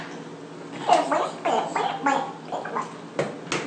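A baby making a gurgling, warbling babble for about two seconds, the turkey-like 'gobbling' of a toddler, followed by two sharp knocks near the end.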